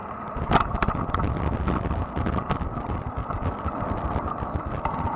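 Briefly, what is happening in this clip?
Fat-tire electric bike underway: a steady high motor whine over a low rumble, with scattered sharp clicks and rattles.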